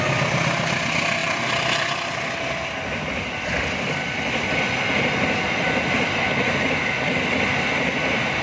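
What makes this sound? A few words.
freight train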